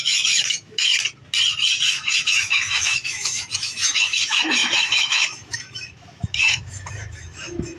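Flat steel hand file rasping across the blade edge of a forged hatchet head on an anvil, sharpening it in a run of strokes for about five and a half seconds, then one short stroke about a second later.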